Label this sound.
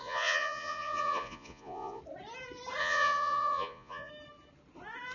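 cat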